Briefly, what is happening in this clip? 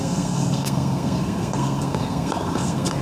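Tennis ball being hit back and forth on a hard court.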